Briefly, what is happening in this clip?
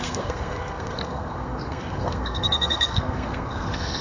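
Ducks and other birds calling now and then over a pond's steady outdoor background.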